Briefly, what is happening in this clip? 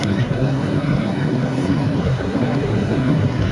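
Jet airliner cabin noise heard from a window seat: the engines and rushing air make a steady, even drone, heaviest in the low end, with a faint thin whine above it.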